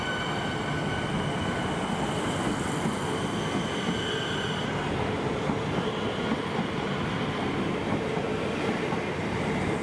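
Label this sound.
electric train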